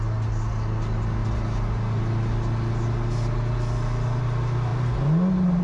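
Turbocharged Acura RSX's 2.0-litre four-cylinder engine heard from inside the cabin, holding a steady low drone at light throttle. About four and a half seconds in, the revs jump and then settle at a higher steady pitch as the driver shifts down, ready for a pull.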